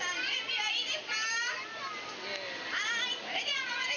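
Speech: an MC talking into a hand microphone, with children's voices around, including a brief high-pitched call about one and a half seconds in.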